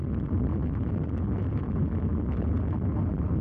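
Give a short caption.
Trucks at speed, heard from a moving vehicle: an engine note under a heavy, steady rumble of wind and road noise.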